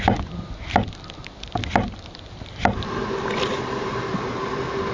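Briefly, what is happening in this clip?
A knife chopping through hawkswing (scaly hedgehog) mushrooms onto a wooden cutting board.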